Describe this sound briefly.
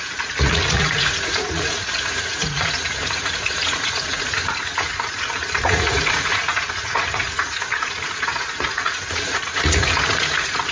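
Battered chicken pieces deep-frying in hot oil: a steady sizzle with dense crackling. Now and then a low knock as the wire spider skimmer moves the pieces in the pan.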